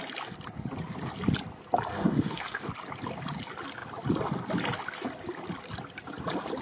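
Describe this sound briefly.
Water lapping and splashing against a kayak, in irregular short splashes over a steady wash.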